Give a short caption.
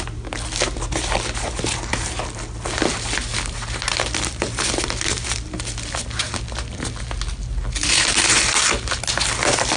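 Packaging unwrapped by hand: a padded mailer and the clear plastic wrap around a phone crinkling and tearing in irregular stretches.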